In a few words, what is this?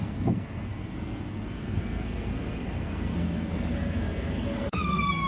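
siren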